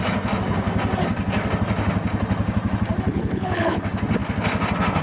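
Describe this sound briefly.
Four-wheeler (ATV) engine running steadily in low range while pushing a snow plow blade.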